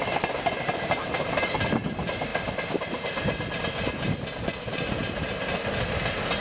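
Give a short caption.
Freight train of open-top and covered wagons rolling past, its wheels clattering over the rail joints in a dense, continuous clickety-clack over a steady rumble.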